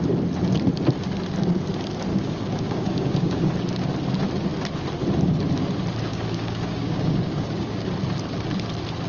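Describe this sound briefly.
Steady rain falling throughout.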